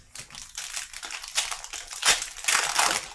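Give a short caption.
Foil wrapper of a Panini Optic basketball hobby pack being torn open and crinkled by hand.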